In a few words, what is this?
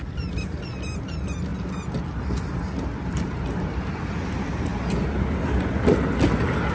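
car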